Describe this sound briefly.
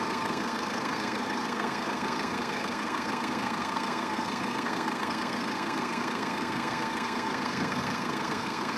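A vehicle engine idling steadily, an even hum with a faint steady tone and no change in speed.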